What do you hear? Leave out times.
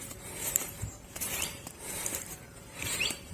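Footsteps crunching and rustling through dry fallen bamboo leaves on field soil, in irregular crackling steps, with a few short bird chirps mixed in.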